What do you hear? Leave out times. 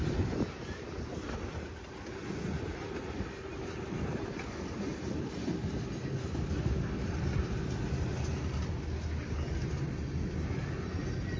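Freight train's boxcar and tank cars rolling past close by: a steady rumble and rattle of steel wheels on rail.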